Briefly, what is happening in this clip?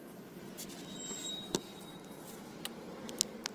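BNSF coal train's hopper cars rolling past, heard from inside a car.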